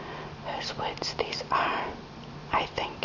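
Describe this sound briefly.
Whispered reading of a poem: breathy, unvoiced speech in short phrases with brief pauses, over a faint steady low hum.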